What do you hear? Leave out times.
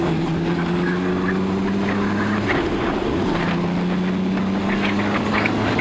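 Honda CB650R's inline-four engine pulling through the gears while riding. Its pitch climbs steadily and drops back at each upshift.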